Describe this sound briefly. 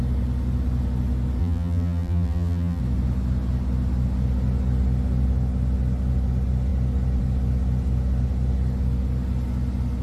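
Ship's engine running steadily: a loud low hum with a fast, even throb.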